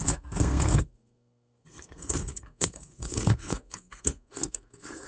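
Walthers model diesel locomotive being handled and pushed along sectional model track, its wheels and plastic body giving irregular clicks and rattles on the rails and turnout, with a short silent gap about half a second in.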